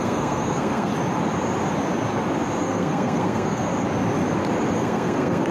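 Distant cicadas droning steadily on one high note over a low, even background rumble.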